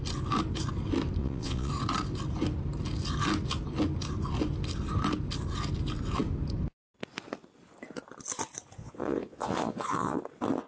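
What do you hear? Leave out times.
Hard ice being bitten and chewed close to the microphone: rapid, crisp crunches one after another.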